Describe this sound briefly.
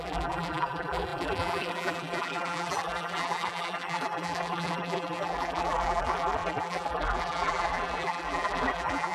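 Indian Railways electric locomotive and its passenger coaches passing at speed: a steady rush and rumble of steel wheels on rail.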